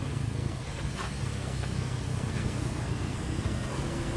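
Steady low rumble with a faint hum, like a motor vehicle's engine.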